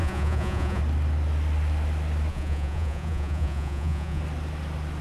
Poznan, Fredry Str. near one of many university buildings - road works at Fredry
a few construction workers squads operating their drills, pneumatic hammers and other pressurized tools, fixing the pavement
Poznań, Poland, 18 July 2012, ~11:00